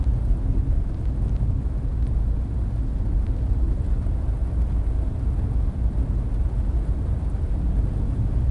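Car driving, a steady low rumble heard from inside the cabin.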